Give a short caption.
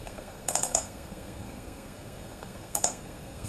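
Quick clicks from a computer mouse and keyboard at a desk, in short clusters.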